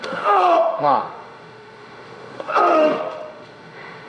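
Two reps on a belt squat machine about two seconds apart, each marked by a drawn-out creaking sound that falls in pitch, the first near the start and the second about three quarters of the way through.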